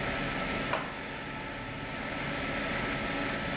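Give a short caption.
Circular saw on a log-sawing machine running steadily while logs on a sliding carriage are fed past the blade.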